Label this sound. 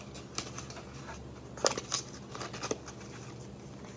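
cardboard box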